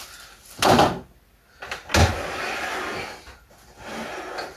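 Heavy sliding mitre saw being turned around on a wooden table: two sharp knocks, about a second and two seconds in, then its base scraping and sliding across the tabletop.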